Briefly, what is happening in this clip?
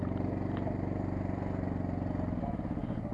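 CFMoto CF800-Z8 side-by-side's 800 cc V-twin engine revving up and down over and over as the buggy works through deep mud and water.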